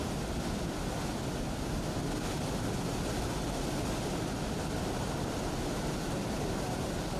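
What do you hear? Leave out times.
Category 4 hurricane eyewall wind with driving rain, a steady dense rush of noise that holds without letup.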